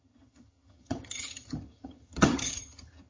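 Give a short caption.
Ratchet wrench and socket running down the hub nut on a Volvo TGB portal axle, with metallic clattering and ratchet clicks.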